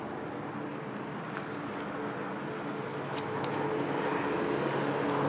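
Street traffic: a car driving past, its engine and tyres growing louder in the second half.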